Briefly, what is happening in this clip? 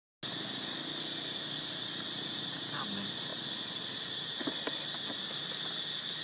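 Steady, high-pitched chorus of insects buzzing without a break.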